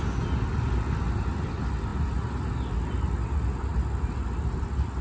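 Wind buffeting the microphone: a steady low rumble that keeps rising and falling slightly.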